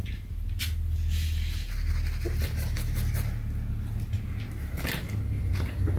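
Light scratching and rustling as a baby red squirrel's claws grip and climb curtain fabric, with a few sharp clicks, the clearest about a second in and around five seconds in, over a low steady hum.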